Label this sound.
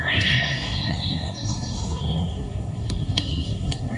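lovebird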